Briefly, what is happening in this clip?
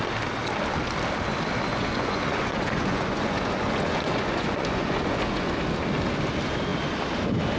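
Ford F-150 pickup driving slowly on a dirt forest road: steady tyre and road noise with wind on the microphone and a few light ticks.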